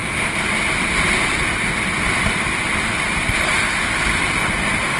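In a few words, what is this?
jet ski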